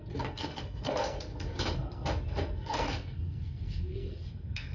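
Scattered short clicks and knocks, several a second at times, over a steady low hum.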